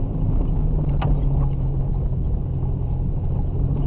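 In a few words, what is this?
car interior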